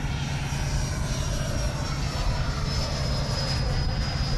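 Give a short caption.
90mm electric ducted fan of a Freewing F-22 Raptor model jet whining in flight, swelling as the jet passes and dropping slightly in pitch as it goes by. Wind rumbles on the microphone underneath.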